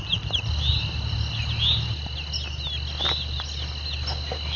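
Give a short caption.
Young pullets peeping.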